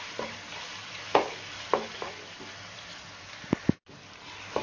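Marinated goat meat sizzling in hot oil in a nonstick wok, with a wooden spatula knocking and scraping against the pan at irregular intervals as it is stir-fried. The sound cuts out for an instant about four seconds in.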